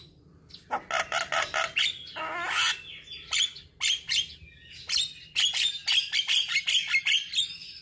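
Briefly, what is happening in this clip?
Caged Javan myna singing: long bouts of fast chattering, repeated notes and squawks.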